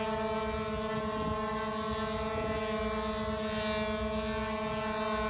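Ship's horn sounding one long, steady blast that cuts off sharply near the end.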